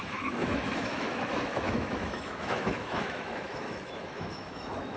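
Sustained rough grinding and scraping from a car that has just crashed, with a few scattered knocks.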